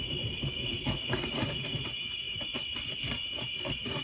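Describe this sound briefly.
A steady, high-pitched chorus of night insects trilling without a break.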